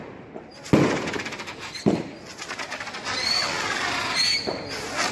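Consumer aerial firework cake firing: sharp bangs about a half and one and a half seconds in, then dense crackling from about halfway, with short rising whistles over it.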